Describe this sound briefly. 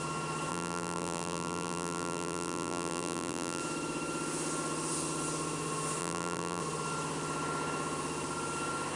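Automatic rotary aerosol can filling machine and its conveyor running: a steady mechanical hum with a constant high whine, and short louder hisses a few times.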